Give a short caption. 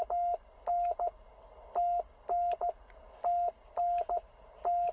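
Morse code (CW) from a Penntek TR-45L HF transceiver: one steady mid-pitched tone keyed on and off in quick dits and dahs.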